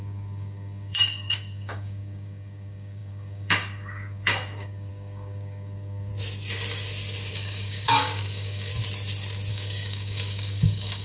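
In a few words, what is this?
sizzling butter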